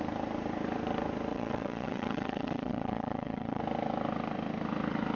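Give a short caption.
Airbus EC145 medical helicopter flying in on its approach to land.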